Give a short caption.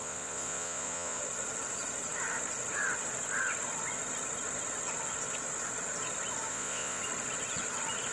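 Steady, high-pitched drone of a chorus of insects.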